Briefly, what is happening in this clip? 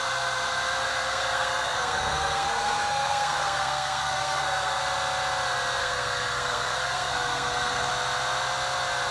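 WLtoys V262 quadcopter's motors and propellers whining steadily in flight, the pitch wavering slightly with the throttle.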